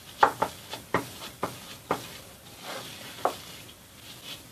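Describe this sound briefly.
Silicone spatula pressing and scraping crumbly coconut dough against a glass mixing bowl: several short knocks and scrapes at irregular intervals.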